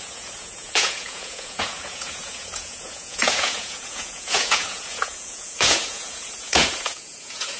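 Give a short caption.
Dry twigs and branches snapping and leaves rustling as a person pushes and climbs through dense undergrowth on foot.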